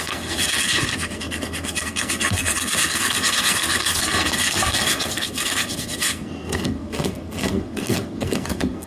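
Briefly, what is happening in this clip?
Close rubbing and scratching handling noise right against a phone's microphone, with many sharp irregular clicks.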